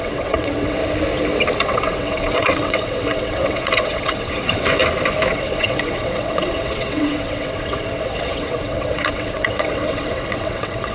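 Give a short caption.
Muffled underwater pool ambience heard through a submerged camera: a faint, even water hiss with a low hum.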